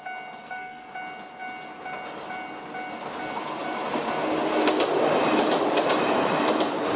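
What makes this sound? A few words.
train crossing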